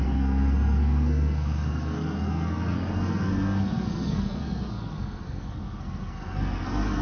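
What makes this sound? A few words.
diesel engine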